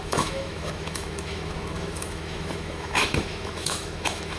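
Fingers prying and easing the lid off a small cardboard box: scattered light clicks and taps of cardboard, a couple in the first second or so and a cluster near the end.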